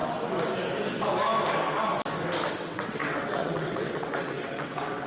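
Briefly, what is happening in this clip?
Table tennis rally: the celluloid ball clicking off paddles and table in quick succession, with a few short high squeaks, over background voices in the hall.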